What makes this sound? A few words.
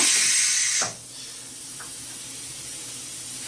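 hiss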